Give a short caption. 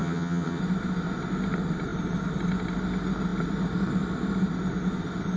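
Ultralight aircraft's piston engine and propeller running steadily on final approach, heard from inside the cockpit as a constant low drone.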